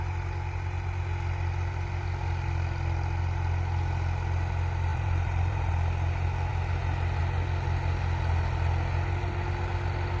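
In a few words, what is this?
tractor engine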